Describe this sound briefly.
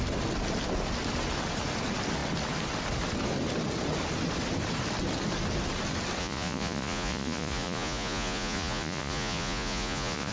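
Steady rain falling as an even hiss.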